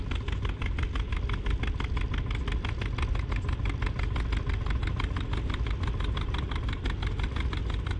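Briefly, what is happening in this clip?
Old two-cylinder John Deere tractor engine pulling a two-furrow plough, running steadily under load with an even, rapid exhaust beat.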